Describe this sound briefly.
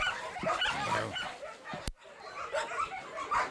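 Several dogs barking, with their barks overlapping in a busy, continuous clamour.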